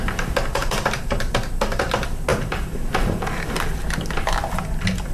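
Rapid, irregular clicking of plastic game-controller buttons and a joystick being worked by hand.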